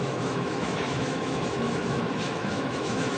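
Wood being rubbed and sanded by hand at the corner of a wooden stretcher frame: a steady, rough scraping.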